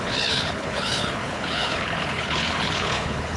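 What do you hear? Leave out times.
Steady low outdoor rumble with scattered light clicks of pram wheels and footsteps on a gravel path.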